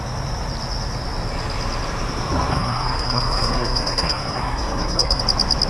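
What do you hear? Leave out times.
Autumn insects singing.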